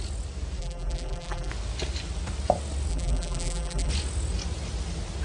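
Outdoor field ambience: a faint steady high insect buzz that fades out a little after halfway, over a low rumble, with scattered light rustles and one short knock about two and a half seconds in.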